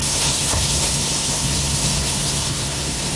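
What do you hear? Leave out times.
Carrot and green capsicum strips sizzling steadily in hot oil in an aluminium pot, stir-fried with a plastic spatula with a few light scrapes.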